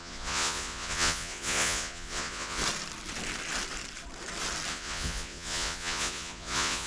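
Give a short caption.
Thin plastic sheeting crinkling and rustling continuously as hands handle and fold it: a dense run of fine crackles.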